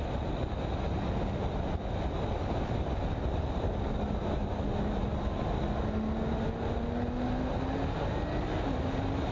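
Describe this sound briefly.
Audi R8 LMS race car's V10 engine running at low speed.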